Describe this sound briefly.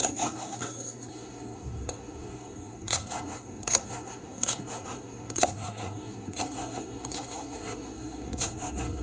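Kitchen knife chopping fresh herbs, green onions and dill, on a plastic cutting board.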